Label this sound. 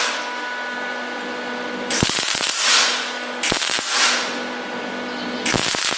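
MIG welder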